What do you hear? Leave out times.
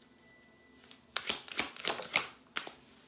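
A deck of oracle cards being shuffled by hand: short clusters of crisp card clicks and rustles, with pauses between.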